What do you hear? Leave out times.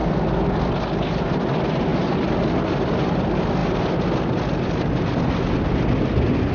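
Diesel locomotive working under load as it approaches hauling oil tank wagons, its engine note steady with deep rumble.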